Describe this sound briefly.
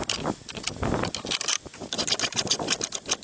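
Spokeshave cutting shavings from the edge of a curved wooden table leg.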